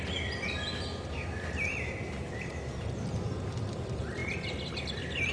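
Birds chirping and calling in short, gliding phrases, with a steady low rumble underneath.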